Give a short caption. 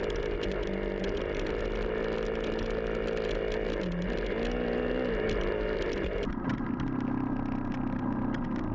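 Enduro motorcycle engine heard from on board while riding a muddy trail, its note stepping up and down as the throttle opens and closes, with clattering from the bike over the rough ground.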